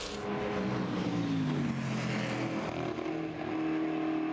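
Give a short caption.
Lola T70 Mk3B race cars' 5-litre Chevrolet V8 engines running hard as the cars pass at racing speed.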